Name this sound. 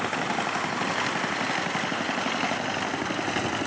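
soil compactor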